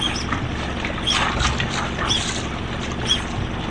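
Small fishing boat's outboard motor running low and steady at trolling speed, with a short high chirp repeating about once a second.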